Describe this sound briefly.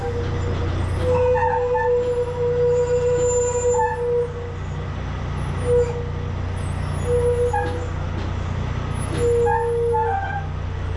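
Kenworth C509 heavy-haulage truck's diesel engine running at a steady low crawl, with a steady high tone coming and going over it. Later the engine pulls away, its pitch climbing and dropping back as it changes gear, with a burst of air hiss.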